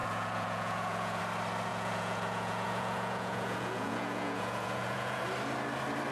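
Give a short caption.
A pickup truck's engine held at high revs in a burnout, its rear tyres spinning in smoke.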